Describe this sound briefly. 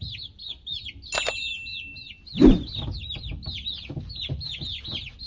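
Coot chicks peeping nonstop in high, rapid chirps. A few sharp knocks cut through.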